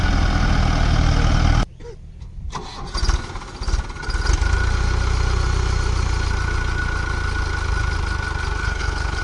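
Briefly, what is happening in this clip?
Mahindra tractor's diesel engine running steadily.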